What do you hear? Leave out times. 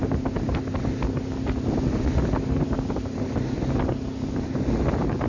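Motorboat engine running steadily at cruising speed, under wind on the microphone and the rush of water along the hull.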